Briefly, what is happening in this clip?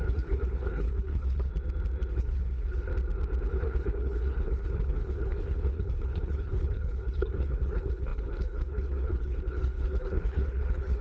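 Steady wind rush over the microphone of a handlebar-mounted camera on a road bike descending at speed: a loud, low, even noise with no letup.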